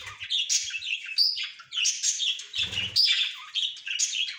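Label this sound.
budgie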